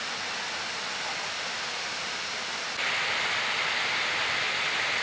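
Steady hiss of cabin air-conditioning in a parked Boeing 787-8, growing louder and brighter about two and a half seconds in.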